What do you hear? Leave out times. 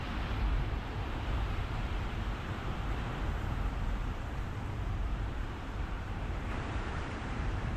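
A car driving on rain-wet roads: a steady low rumble of road and engine noise under the hiss of tyres on wet tarmac.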